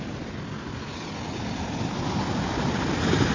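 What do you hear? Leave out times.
Ocean surf on a sandy beach: a wave breaking and rushing up the shore.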